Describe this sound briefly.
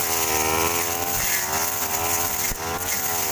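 Backpack brush cutter engine running at working speed while cutting grass.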